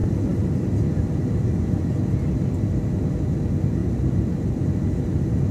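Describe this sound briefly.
Jet airliner cabin noise while climbing after takeoff: a steady low rumble of the engines and rushing air, with a faint steady whine above it.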